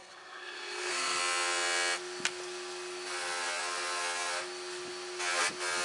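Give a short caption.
Bench grinder running with a steady hum while a steel bar is pressed against its wire wheel in repeated bursts of scratchy brushing.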